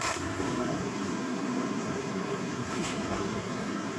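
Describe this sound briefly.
Steady machine hum with several held tones, heard from inside a tower crane's operator cab as the crane's drive motors run.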